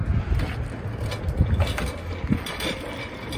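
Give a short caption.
Folding wire shopping cart rolling over concrete sidewalk slabs, its wheels and frame rattling and clattering under the load of a CRT monitor, with a few short squeaks.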